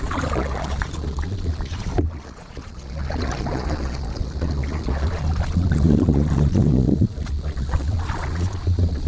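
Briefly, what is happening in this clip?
Kayak paddling on a lake: paddle strokes dipping and dripping and small splashes of water against the hull.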